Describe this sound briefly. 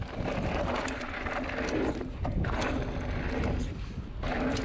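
Mountain bike riding a dirt trail: tyres rolling over packed dirt and wind rushing across the camera microphone. It is a steady rumble with a few short lulls.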